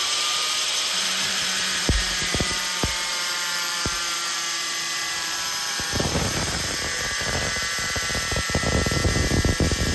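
Angle grinder with a thin 4.5-inch cutoff disc running at a steady whine, with a few sharp ticks early on. About six seconds in, the disc bites into the steel spade bit and a rough, gritty cutting noise joins the whine and grows louder toward the end.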